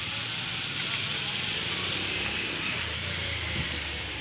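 Chowmein noodles sizzling in a hot wok over a gas burner, a steady hiss, with a single knock about three and a half seconds in.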